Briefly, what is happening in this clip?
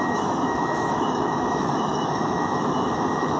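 Intercity coach's diesel engine running loudly as the bus maneuvers at low speed.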